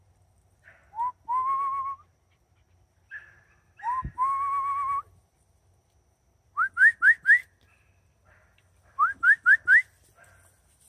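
A person whistling to call a pack of Airedale terriers. There are two long whistles, each sliding up and then held, and then two quick runs of four short rising whistles.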